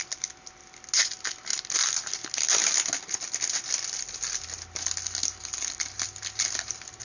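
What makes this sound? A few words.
foil wrapper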